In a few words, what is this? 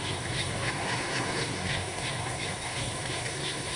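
model locomotive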